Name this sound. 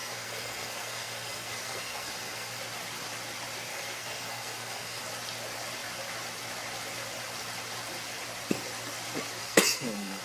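cough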